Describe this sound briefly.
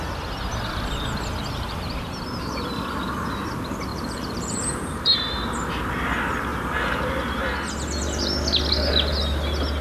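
Lakeside ambience with scattered birdsong over a steady background rush.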